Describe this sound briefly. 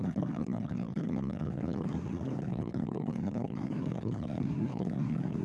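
Steady cabin noise of an airliner moving along the ground after touchdown: engine and rolling noise, a dense rumble heavy in the low range.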